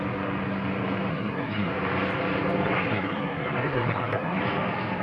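Small helicopter flying overhead, a steady engine and rotor drone that swells slightly a couple of seconds in.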